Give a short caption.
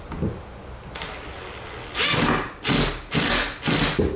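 Cordless drill-driver running in several short bursts as it drives a Phillips screw into a dishwasher kick plate. Before that there are a few light knocks and clicks as the plate and screw are positioned.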